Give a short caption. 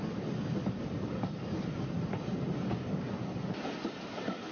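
Railway carriages running along the track, heard from aboard the train: a steady rumble with the clickety-clack of wheels over the rails.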